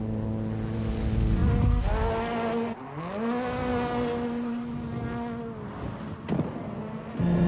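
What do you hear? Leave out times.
Ford Fiesta rallycross race car's engine revving hard, its note climbing and dropping repeatedly through gear changes and throttle blips, with tyres squealing as the car drifts. The engine sound breaks off and changes abruptly several times.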